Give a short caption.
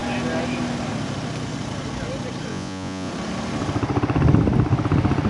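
Small step-through motorcycle engines running at idle, with people talking around them.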